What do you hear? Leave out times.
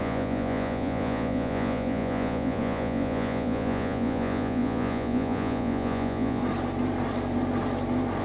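Chassis of a 7¼-inch-gauge model of the class 41 steam locomotive running on compressed air on a roller stand: a steady rhythmic chuffing from the air-driven cylinders, with the rods and valve gear clattering, over a steady hum.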